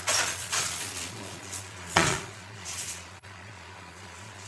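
Kitchen handling sounds at a worktop: a few brief rustles and clatters, then one loud knock about two seconds in, like a cupboard door or an item set down hard, over a low steady hum.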